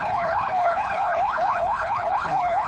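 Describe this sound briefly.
Police escort vehicle's siren on a fast yelp.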